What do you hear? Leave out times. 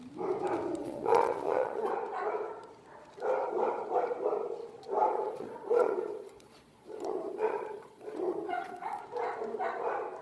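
Dogs barking in a shelter kennel in irregular runs of short barks.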